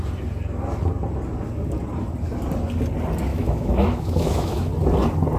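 Catamaran's port engine running steadily as a low hum, with its raw-water cooling flowing again: water spurting from the hull outlet and splashing onto the sea, the splashing louder in the second half. The flow shows the new impeller and the cleared air lock are working.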